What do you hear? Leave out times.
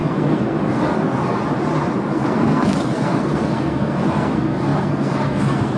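Car engine and road noise heard from inside the car while driving.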